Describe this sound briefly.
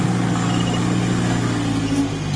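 Off-road 4x4's engine running steadily at low revs.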